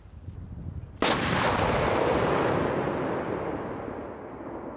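A demolition charge detonates about a second in: one sharp blast, then a long rolling rumble that slowly dies away over several seconds.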